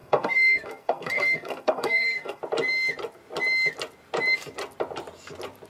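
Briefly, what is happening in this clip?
Hydraulic cab-tilt hand pump of a KamAZ-43118 being worked with a lever bar.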